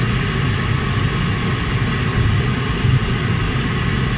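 Empanadas deep-frying in a wok of hot oil: a steady sizzle over a steady low rumble.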